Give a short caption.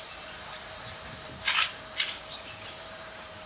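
A steady, high-pitched drone of insects.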